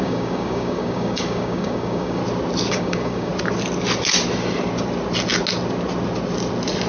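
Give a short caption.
Dry salami casing being peeled off by hand: a few short, sharp crackles and snaps of the papery skin tearing away from the meat.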